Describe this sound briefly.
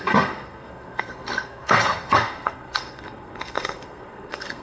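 Scattered clicks, knocks and clinks of metal window-AC mounting-bracket parts and packing being handled.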